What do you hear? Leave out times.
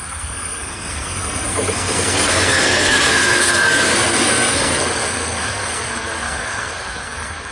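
DB class 628 diesel multiple unit passing close by.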